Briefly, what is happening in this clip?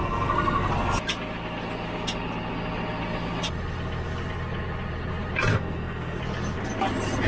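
John Deere tractor engine running steadily, heard from inside the cab.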